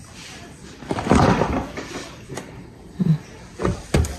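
Indoor handling noises: a brief scraping sound about a second in, then two sharp knocks near the end.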